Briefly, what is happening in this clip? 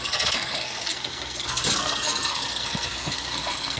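Swaraj tractor's diesel engine running.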